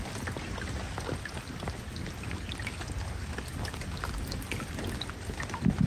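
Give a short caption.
Light rain falling on calm lake water, heard as a faint steady hiss dotted with many separate small drop ticks.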